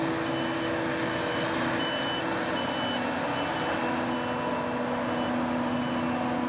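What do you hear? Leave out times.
Claas Jaguar 870 forage harvester running under load while chopping maize: a steady heavy engine drone with a high whine over it.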